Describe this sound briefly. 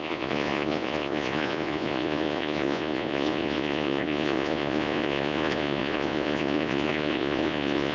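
Mountain bike tyres rolling fast over a loose gravel road: a continuous crunching, crackling rattle of stones, with a steady low hum running underneath.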